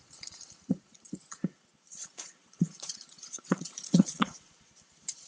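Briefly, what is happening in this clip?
Footsteps crunching slowly and irregularly through dry grass and dead brush, with dry stalks rustling against the walker.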